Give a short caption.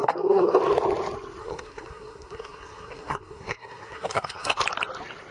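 Muffled underwater sound from a camera held below the surface while snorkelling: gurgling, sloshing water with scattered clicks over a steady low hum.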